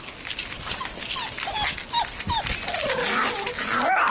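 Irish terrier puppies whining in short, high, falling whimpers, with a louder yelp near the end, amid scattered clicks.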